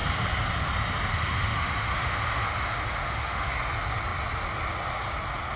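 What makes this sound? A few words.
jet airliner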